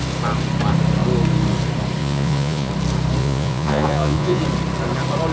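Steady low engine hum with faint voices over it.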